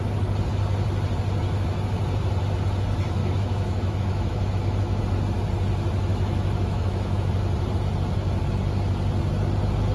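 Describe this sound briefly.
Single-engine propeller airplane's engine and propeller droning steadily, heard inside the cockpit on final approach to land.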